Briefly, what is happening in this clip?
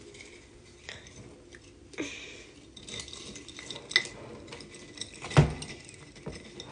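Hard natural objects (rocks, shells, sticks) being rummaged through by hand: scattered light clicks and knocks.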